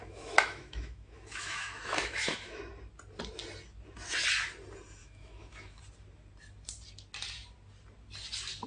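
Light handling noise: scattered short rustles and clicks as a laptop and its charging cables are moved about.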